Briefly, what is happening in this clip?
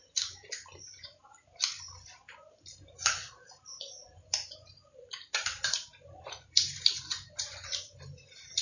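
Chewing and wet mouth clicks of people eating luchi (puffed fried flatbread) with potato curry and ghugni by hand, with soft crackles as the bread is torn, coming as many short, irregular clicks.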